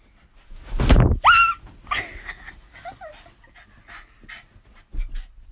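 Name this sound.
dog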